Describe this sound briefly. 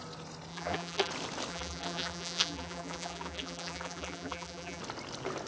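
Chicken curry simmering in a pan: a soft steady bubbling and sizzling.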